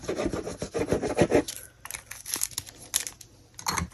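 Hand rubbing and pressing a sheet of specialty paper down onto a glued card panel: a dry, scratchy rubbing for about the first second and a half, then lighter paper rustles and small taps.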